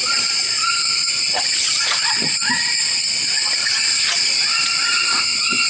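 Steady high-pitched drone of an insect chorus in flooded rainforest, with many short, repeated chirping calls layered over it.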